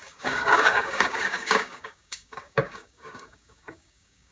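Soldering iron tip scraping along the seam of a 3D-printed PLA+ helmet as the two halves are melted together: an irregular scratchy rasp for about two seconds, then a few light scrapes and ticks.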